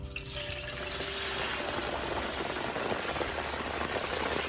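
Freshly washed rice-field crabs dropped into a wok of hot oil for deep-frying. About half a second in, the oil bursts into a loud, steady sizzle.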